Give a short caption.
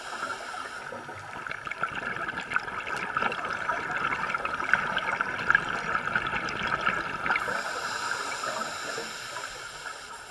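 Scuba diver's regulator exhaust bubbles, heard underwater through a camera housing.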